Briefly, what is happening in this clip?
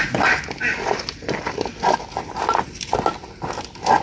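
Hands squishing and mixing chopped sponge gourd in a paste inside a stainless-steel bowl: scattered soft clicks and squelches.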